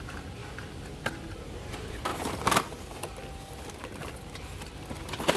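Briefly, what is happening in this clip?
Plastic toy packaging crinkling and rustling as a hand rummages through blister cards and boxes on a shelf, with a few short crackles over a steady low background hum.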